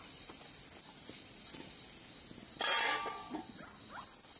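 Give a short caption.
Crickets trilling steadily in a high, slightly pulsing tone, with scattered knocks and scrapes of a spoon and utensils against a frying pan.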